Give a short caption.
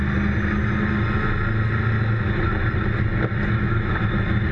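Stock car's engine running at a steady pace, heard from inside the cockpit as a loud, even drone with rumble from the chassis and track.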